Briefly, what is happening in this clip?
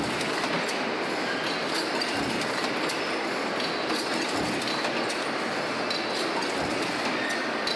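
Multi-station transfer stamping press running in production: a loud, steady metallic clatter.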